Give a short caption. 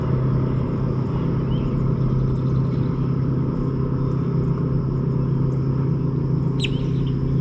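A steady low mechanical hum, like a distant motor.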